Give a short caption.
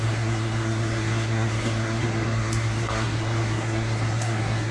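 Steady low hum with a fainter higher steady tone, room tone from a running appliance.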